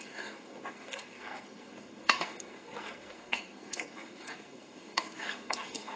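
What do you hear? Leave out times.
A steel spoon stirring thin pancake batter in a glass bowl: soft scraping with several sharp clinks of the spoon against the glass.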